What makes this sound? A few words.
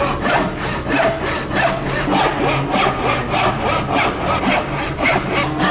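hand saw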